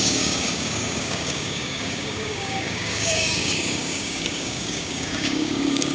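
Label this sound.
traffic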